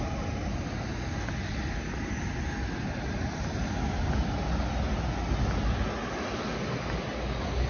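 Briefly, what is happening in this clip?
Steady low rumble and hiss of airport ambience from an observation deck.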